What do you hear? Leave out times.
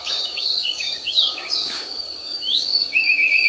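Many birds chirping and calling in quick short notes, over a steady high-pitched insect trill that runs on unbroken underneath.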